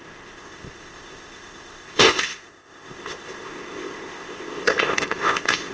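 A shot from a Gamo Swarm Fox .22 break-barrel air rifle: one sharp crack a little under two and a half seconds in, with a short ring. About two and a half seconds later comes a quick run of clicks and clacks as the barrel is broken open to cock the rifle for the next shot.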